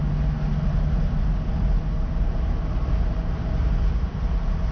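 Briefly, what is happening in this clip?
2011 BMW 135i's N55 turbocharged straight-six heard from inside the cabin at speed on track, a steady engine drone over heavy road and wind rumble.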